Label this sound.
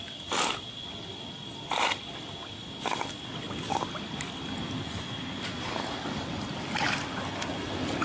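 splashing water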